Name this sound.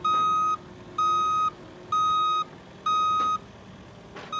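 backup alarm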